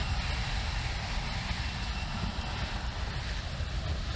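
Jet airliner flying low overhead on its landing approach, a loud, steady engine rumble with a deep low end.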